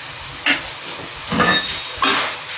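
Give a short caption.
A steel ladle clinking and knocking against a steel pot of chai, with other metal kitchenware clatter.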